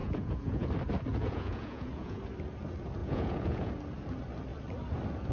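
Wind buffeting the microphone of a moving motorboat, a loud rumbling rush, over the boat's engine and water rushing along the hull.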